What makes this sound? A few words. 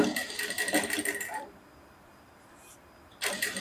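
sewing machine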